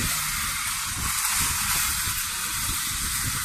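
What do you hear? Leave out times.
Battery-powered toy bullet train running along its plastic looping track: a steady whirring, hissing rattle of the small motor and wheels.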